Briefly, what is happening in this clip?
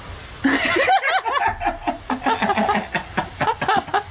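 People laughing hard.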